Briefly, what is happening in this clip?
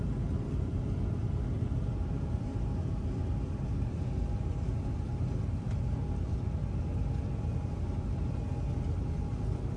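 Combine harvester running steadily, heard from inside its cab.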